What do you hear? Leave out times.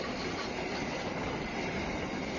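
Empty flat wagons of a container freight train rolling past close by: a steady, loud rumble and clatter of steel wheels on the rails.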